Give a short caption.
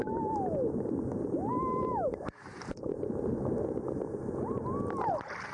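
Wind buffeting the microphone over open sea.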